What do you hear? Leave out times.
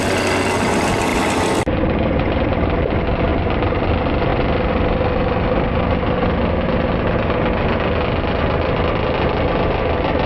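Several small vintage two-stroke moped engines running as a group rides along, their pitch rising and falling with the throttle.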